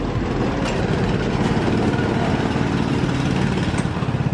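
Petrol go-kart engines idling steadily with a fast, even pulse.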